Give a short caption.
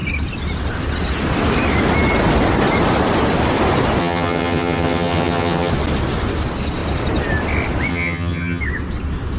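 Nature ambience track.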